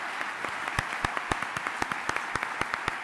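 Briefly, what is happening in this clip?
Audience applauding.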